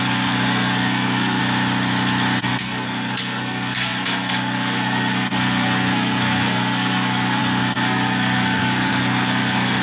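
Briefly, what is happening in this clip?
Engine-driven welder running steadily.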